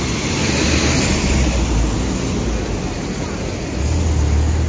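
City street traffic: vehicles passing on the road. A low engine rumble swells about a second in and again near the end.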